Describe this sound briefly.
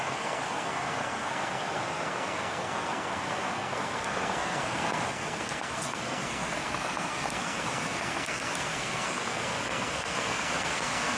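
A stream rushing steadily over small rocky cascades.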